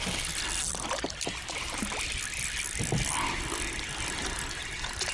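Spinning reel being cranked to bring in a hooked fish, a steady mechanical whirr with scattered light clicks.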